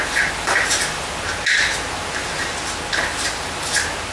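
A utensil scraping lime pulp off a manual citrus press: faint, scattered short scrapes and clicks, with one sharper click about one and a half seconds in.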